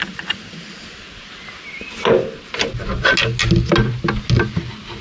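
A series of sharp knocks and clicks, with a short falling creak about two seconds in, then a quicker run of knocks.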